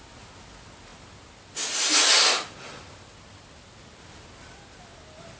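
A weightlifter's single forceful, hissing breath of under a second, about one and a half seconds in, during a set of heavy barbell half squats; otherwise quiet room tone.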